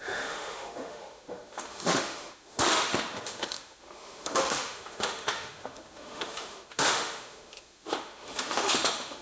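Hand tools and sockets being picked up and set down on a diamond-plate steel tabletop, with canvas tool pouches rustling. It is a string of separate knocks and clanks, the loudest about two and a half seconds in.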